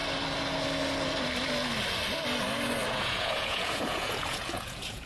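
Twin electric motors of an Oxidean Marine Gen 1.5 Animal RC boat whining at speed, steady at first; about two seconds in the pitch wavers and dips as the boat slows and turns, and the whine fades out near the end.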